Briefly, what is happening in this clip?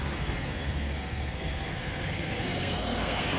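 Road traffic noise: a steady rumble of vehicle engines and tyres.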